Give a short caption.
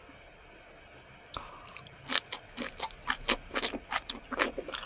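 Close-miked mukbang eating of squid: rapid, wet clicking and smacking chewing sounds.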